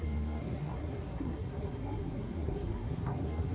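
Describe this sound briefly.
Central–Mid-Levels escalator running.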